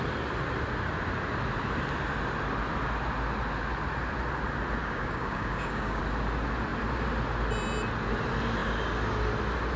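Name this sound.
road traffic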